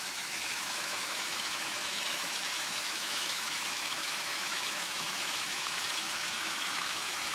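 Marinated pork chops and jalapeños sizzling steadily on a hot Blackstone E-Series electric griddle.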